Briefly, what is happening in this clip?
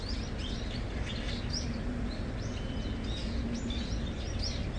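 Small birds chirping, many short high chirps in quick clusters throughout, over a steady low background rumble.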